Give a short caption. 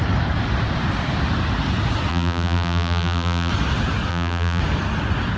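Steady outdoor background noise: a low rumble with a fainter hiss above it, and no distinct event.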